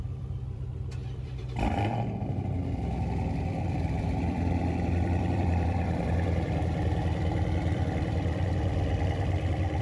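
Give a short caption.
Dodge Charger V8 engines idling with loud aftermarket-style exhaust.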